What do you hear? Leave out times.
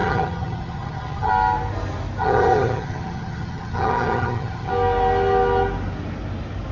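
Semi-truck air horn sounding six short blasts, each a chord of several notes.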